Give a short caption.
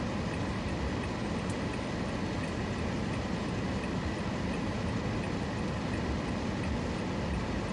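Steady road and engine noise inside a moving car's cabin.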